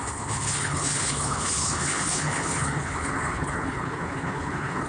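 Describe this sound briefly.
Rustling, rubbing noise over a steady low rumble, like wind and handling on a handheld microphone, with no distinct event.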